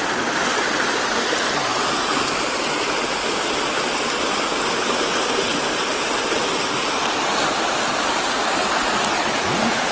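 River water rushing over rocks, a steady, even rush.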